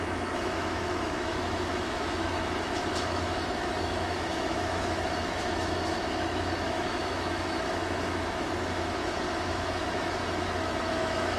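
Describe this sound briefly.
Steady low drone of heavy machinery from a clamshell grab crane at work unloading a ship.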